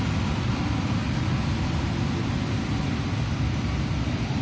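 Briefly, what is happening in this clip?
Steady road traffic: cars driving past on the street, engine and tyre noise.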